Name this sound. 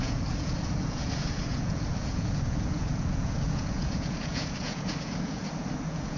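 honeybees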